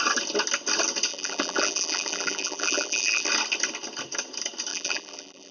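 A Doritos chip bag crinkling and rustling as chips are taken out by hand: a dense, irregular run of crackles that thins out near the end.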